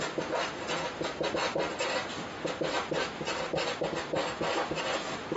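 Felt-tip marker writing capital letters on paper: short, quick scratchy strokes, a few a second, with brief pauses between letters.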